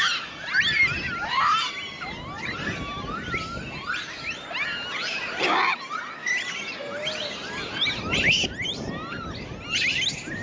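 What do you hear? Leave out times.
Many Japanese macaques calling at once: short, high calls that rise and fall, overlapping throughout, with a few louder moments.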